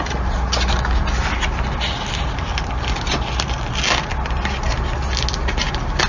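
A sheet of sticky paper being handled: faint rustling and crinkling, with one short louder crackle about halfway through, over a low steady hum.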